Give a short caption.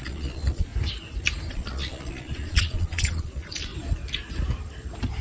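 A person chewing a mouthful of rice and beef, with many short, irregular wet mouth clicks, over a low steady rumble.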